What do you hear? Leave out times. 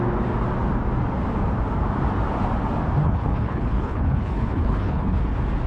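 Street traffic noise: motor vehicles running and passing, a steady rumble of road noise.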